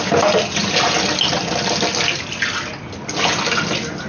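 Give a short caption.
Kitchen tap running into a stainless steel sink while blanched chicken bones are rinsed under it, with a few sharp knocks against the metal.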